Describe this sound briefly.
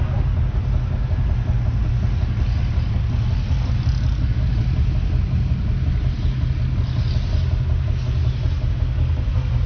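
Valtra T150's 6.6-litre six-cylinder diesel engine idling, a steady low rumble.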